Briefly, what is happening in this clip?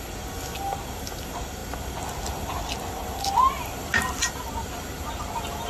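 Metal spoon clinking against a plate while scooping minced pork: two light clinks.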